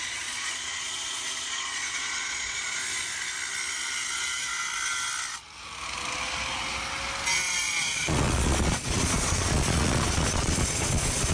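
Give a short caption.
Ryobi angle grinder cutting into a granite stone, a steady high grinding whine with the grit of the wheel on the stone.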